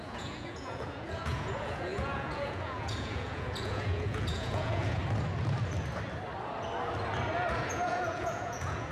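Basketball game on a hardwood gym floor: the ball bouncing, with sneakers squeaking in short high chirps, in an echoing gym full of spectators' voices.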